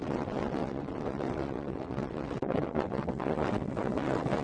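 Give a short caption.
Wind buffeting the camera's microphone: a continuous rough noise, strongest in the low end, that swells and dips in gusts.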